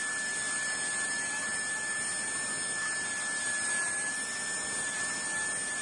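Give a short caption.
High-speed engraving turbine handpiece with a diamond burr drilling into topaz: a steady high-pitched whine that dips briefly in pitch a few times as the burr works the stone.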